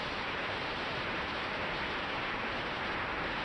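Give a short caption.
Steady loud rush of wind and propeller noise on the onboard camera of an electric radio-controlled P-47 warbird, its brushless motor at high throttle, with a faint steady whine underneath.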